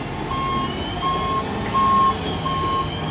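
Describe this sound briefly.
Concrete mixer truck reversing, its backup alarm sounding a steady series of evenly spaced beeps over the diesel engine running.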